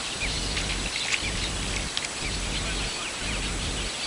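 Wind rumbling on the microphone in uneven gusts, with many short, high bird chirps and calls over it.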